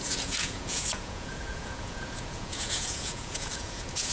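Paper pages of a handmade scrapbook album rustling as they are turned and handled, in a series of short crisp rustles.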